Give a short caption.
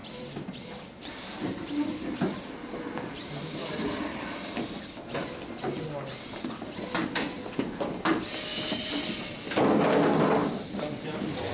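Small two-wheeled robot's drive servo motors whirring as it spins and shuffles about on a concrete floor.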